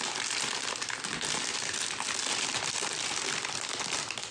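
Foil-lined snack bag of potato snacks crinkling and crackling as it is pulled open and handled, a dense run of crackles that fades out near the end.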